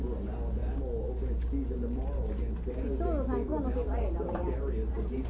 New York, Times Square, shoe cleaning
New York, NY, USA, 9 September 2010, 11:56